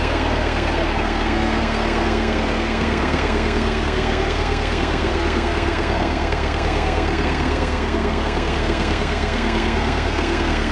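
An engine idling steadily: a constant low hum that holds the same speed throughout.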